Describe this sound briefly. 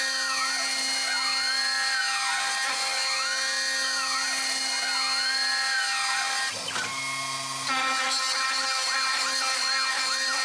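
CNC router spindle milling a circular hole in aluminium plate with an end mill, conventional milling at 826 mm/min feed and 0.5 mm depth of cut.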